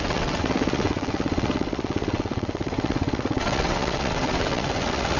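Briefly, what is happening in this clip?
NH90 Caïman military transport helicopter, its rotor and turbines running steadily across several shots.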